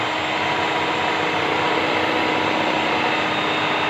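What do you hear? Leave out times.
Electric mixer whipping cream, its motor running with a steady whine.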